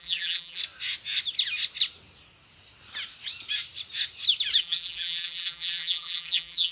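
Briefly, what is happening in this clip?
Many small songbirds chirping and twittering at once.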